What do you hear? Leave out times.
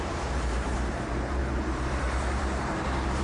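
Steady outdoor background noise, a dense hiss over a strong low rumble, broken by two abrupt cuts.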